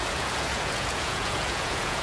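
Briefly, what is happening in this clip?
Steady rain falling: an even hiss with individual drops ticking through it, and an occasional slightly louder drop.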